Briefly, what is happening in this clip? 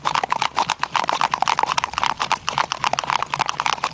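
Hooves of two Icelandic horses striking bare ice at the tölt: a rapid, even clatter of sharp hoof clicks.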